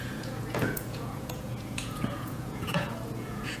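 A metal spoon clicking against a glass bowl of sauce: a few short, sharp clicks, the loudest about three seconds in, over soft tableside noise.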